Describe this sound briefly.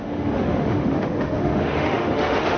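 Passenger train running, its wheels rumbling and clacking along the rails, heard through an open carriage window.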